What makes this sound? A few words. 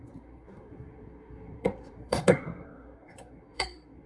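dishes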